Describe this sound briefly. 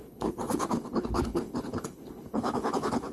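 Scratch-off lottery ticket (Colossal Cash) being scratched by hand, rapid rubbing strokes on the coating.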